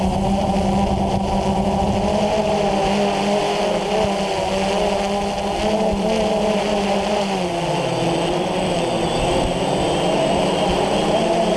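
DJI Phantom FC40 quadcopter's four motors and 9450 propellers whining in flight, heard from the GoPro mounted on the drone, with several tones that waver together, dip around seven seconds in and climb back, over a low rush of air.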